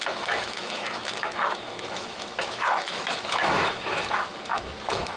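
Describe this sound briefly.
Thick fresh noodles in sauce sizzling in a nonstick skillet while being stirred and folded with a spatula. Over the steady sizzle come irregular scrapes and soft knocks of the spatula against the pan.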